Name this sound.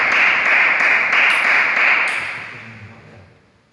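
clapping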